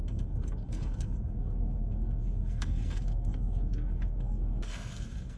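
Steady low rumble of a car's engine running at idle, heard inside the cabin, with a few small clicks and a brief rustle near the end.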